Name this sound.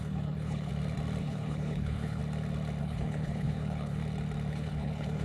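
race car engine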